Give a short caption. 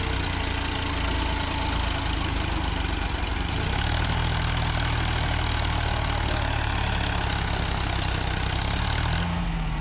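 Sonalika DI-35 tractor's three-cylinder diesel engine working hard while hauling a fully loaded sand trolley over soft, rutted ground.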